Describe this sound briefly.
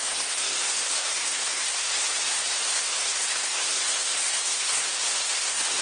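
Steady, loud rush of slipstream wind over a camera mounted outside on a light aircraft's engine cowling in cruise, an even hiss with no distinct engine tone.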